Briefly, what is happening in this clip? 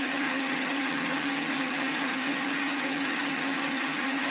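Three household blenders (Arno Power Mix Plus, Philips Walita and Mondial Turbo Power) running at once, blending carrot chunks with acerola juice: a loud, steady motor whine with the churn of the blades.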